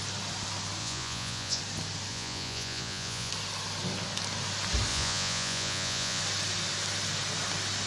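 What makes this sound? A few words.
deep frying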